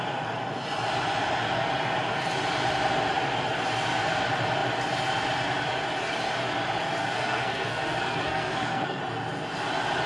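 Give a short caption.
A loud, steady din of a big crowd with sustained droning tones in it, played back over a sound system as stadium atmosphere.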